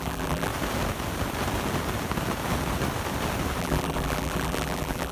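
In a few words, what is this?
noise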